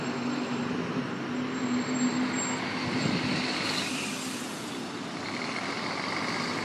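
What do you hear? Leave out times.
Steady city road traffic, with car and heavier vehicle engines running past.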